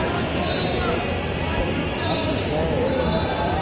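Busy wrestling-tournament hall ambience: many overlapping distant voices echoing in a large hall, with a few scattered thuds.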